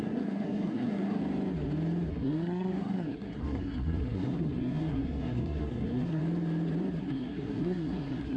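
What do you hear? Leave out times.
Ultra4 off-road race car's engine heard from inside the cockpit, revving up and down as the throttle is worked at low speed on a rough trail, with a few brief lifts off the throttle.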